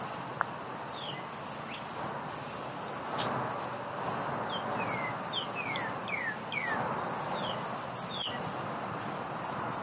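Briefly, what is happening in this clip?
Insects chirping in rapid, very high, regular pulses, with groups of short falling chirps, over the soft rustle of a canvas-wrapped blanket roll being unrolled and handled.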